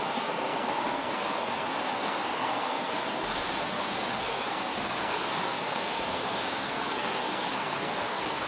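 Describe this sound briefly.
Fast-flowing stream rushing and splashing over rocks and a low weir, a steady water noise.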